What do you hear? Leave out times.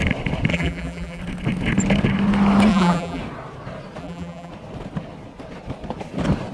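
Mountain bike rolling over dry grass and sandy dirt: knobby tyres crunching and the bike rattling, with wind on the microphone.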